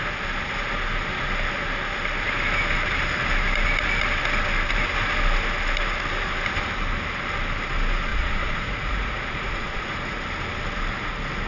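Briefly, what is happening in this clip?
Wind rushing over the microphone and urethane longboard wheels rolling on asphalt at downhill speed, a steady noise.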